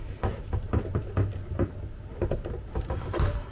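Small clicks and taps of AA batteries and a plastic battery holder being handled while fitting them into an RC transmitter, with one louder knock about three seconds in.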